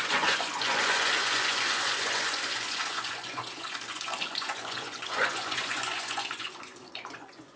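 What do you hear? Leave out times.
Water pouring from a bathtub spout into the tub, a steady splashing rush, during a test of a newly replaced Moen shower valve cartridge.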